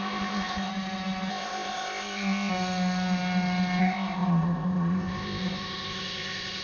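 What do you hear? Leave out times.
Radio-controlled nitro airboat's glow-fuel engine and air propeller running flat out at a steady high pitch.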